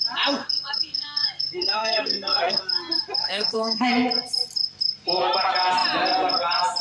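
A cricket chirping steadily, a fast, even run of high pulses, about six a second, beneath people's voices.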